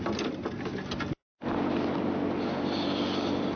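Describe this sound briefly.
Sharp clicks and knocks of fishing rods being handled in the rod holders of a boat's hard top.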